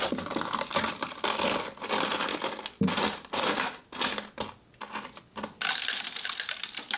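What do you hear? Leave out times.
Small stones and gravel being handled and pressed into place by hand, giving dense irregular crunching, clicking and scraping.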